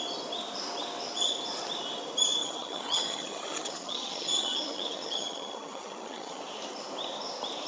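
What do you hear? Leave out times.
Small woodland birds chirping and singing, many short notes repeated over and over, with a few sharp clicks standing out above them.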